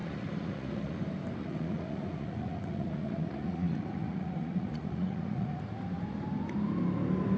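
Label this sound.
vehicle engine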